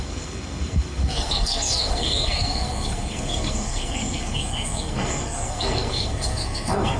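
Hummingbirds chirping: many quick, high chips scattered over a faint background hiss, starting about a second in.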